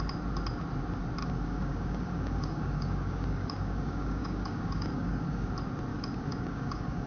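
Light, irregular clicks of a computer mouse, a few a second, over a steady low hum.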